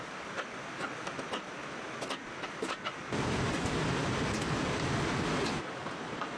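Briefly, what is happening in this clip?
Steady rain falling, a continuous hiss with scattered sharp taps of drops. The level jumps up and down abruptly a few times.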